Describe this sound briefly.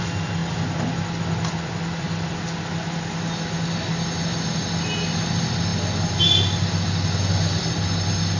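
Steady low hum of a running fan or blower motor, with a few light clicks and taps here and there.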